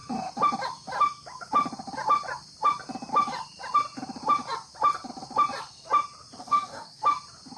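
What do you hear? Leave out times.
White-breasted waterhens calling.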